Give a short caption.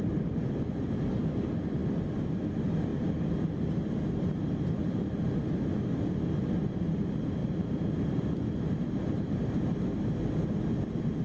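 Steady cabin noise of a jet airliner rolling on the ground before take-off, heard from a window seat over the wing: an even engine drone and rumble that stays level, with no spool-up.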